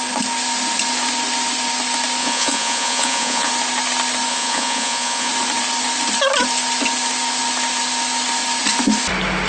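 Scattered small clicks and taps as the plastic parts of a Fitbit Charge 3 fitness tracker are handled and pushed back together with a precision screwdriver bit, with a short squeaky scrape about six and a half seconds in, over a steady electrical hum.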